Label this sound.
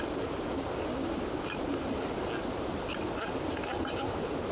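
camp cookware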